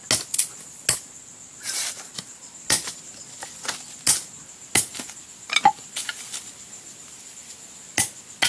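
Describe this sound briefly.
Machete chopping sticks of wood against a log: a long series of sharp, irregularly spaced blows.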